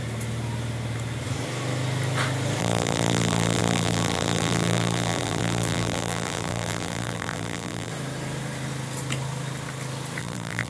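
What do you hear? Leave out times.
A motor engine running steadily.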